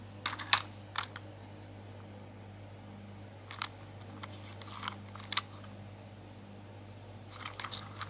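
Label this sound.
plastic toy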